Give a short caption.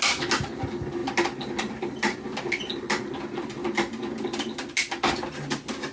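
Die-cutting machine running as a die and backing sheet pass through it, cutting the card.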